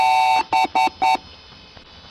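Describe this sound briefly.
PC BIOS power-on beep code from the computer's speaker, heavily pitch-shifted and distorted.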